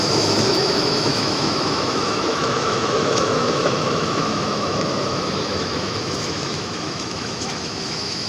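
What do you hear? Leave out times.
Articulated low-floor tram rolling slowly past close by on curved street track, steel wheels on rail with a high whine over the running noise.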